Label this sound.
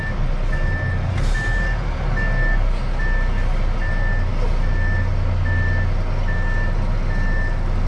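backup alarm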